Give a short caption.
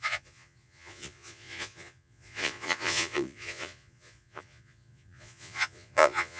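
PVC pipe fittings being handled: scattered plastic knocks, clicks and scrapes with rustling, over a steady low hum.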